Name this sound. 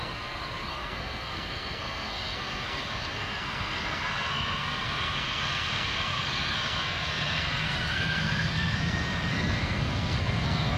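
jet engine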